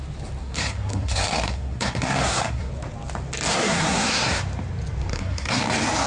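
Woven plastic sack being cut with scissors and pulled open, in several bursts of rustling and scraping, the loudest about halfway through. A low steady hum runs underneath.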